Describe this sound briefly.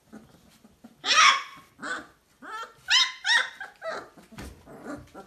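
Three-week-old basset hound puppies yelping.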